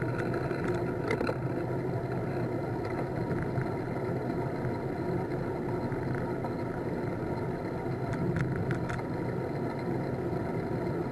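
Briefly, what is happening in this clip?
Steady rush of wind over the microphone of a handlebar-mounted camera on a road bike rolling fast down a descent, mixed with the noise of the tyres on asphalt.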